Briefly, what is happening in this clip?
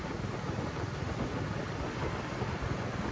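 Royal Enfield Meteor 350 motorcycle riding through a road tunnel.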